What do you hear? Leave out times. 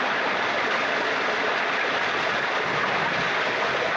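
Water from a holy well's spring flowing steadily, an even, unbroken rushing.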